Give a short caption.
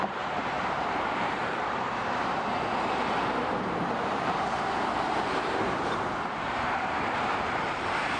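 Steady motorway traffic noise from lorries, cars and a coach passing: a continuous, even hiss of tyres on the road surface mixed with engine sound.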